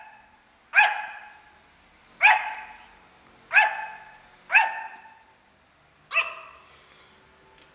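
Yorkshire terrier barking six times in short, high yaps spaced about one to one and a half seconds apart. Each bark rings briefly off the hard tiled room.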